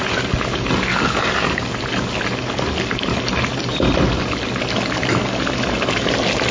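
Spiced milk gravy of beef rezala bubbling and spluttering in a nonstick pan while the masala is cooked down in the milk, with a spatula stirring through it, loudest about four seconds in.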